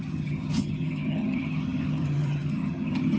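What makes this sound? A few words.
engine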